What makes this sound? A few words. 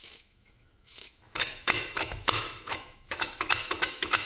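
aerosol spray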